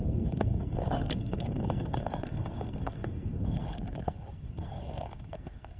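Irregular crisp crunching of footsteps in packed snow, over a low rumble of wind on the microphone.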